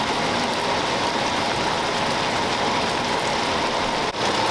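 Curry sauce with vegetables boiling in a frying pan: a steady, dense bubbling hiss that dips briefly about four seconds in.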